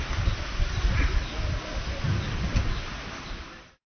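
Birds giving short calls about once a second over a loud, uneven low rumble. All sound cuts off abruptly just before the end.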